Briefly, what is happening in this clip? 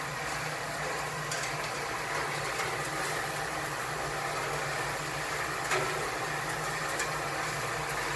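Drum-type nut roasting machine running steadily: a continuous motor hum with the noise of kernels tumbling in the turning drum as the cross-shaped agitator stirs them.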